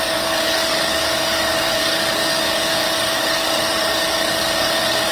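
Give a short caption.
Warner & Swasey No. 3 ram-type turret lathe running under power feed, a steady mechanical hum with two constant whining tones from its drive and gearing, unchanging throughout.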